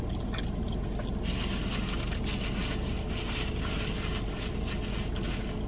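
A person chewing a bite of cheeseburger, soft irregular mouth sounds starting about a second in, over a steady low hum inside a car.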